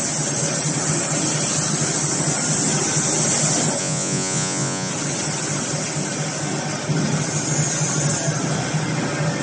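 Chain-link fence-making machinery running steadily: a low hum under a strong high hiss, without pauses or distinct knocks.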